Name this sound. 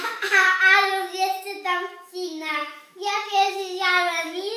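child singing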